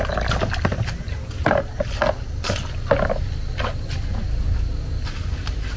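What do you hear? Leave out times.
Hands scrubbing live snails with a cloth in a plastic bowl of water to wash off their slime: irregular sloshing and splashing with sharp knocks of the shells.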